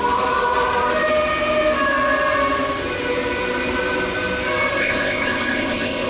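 Orthodox church choir singing slow, long-held notes of a liturgical chant, several voices together.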